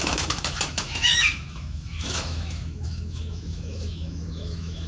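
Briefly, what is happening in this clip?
Pigeon wings flapping.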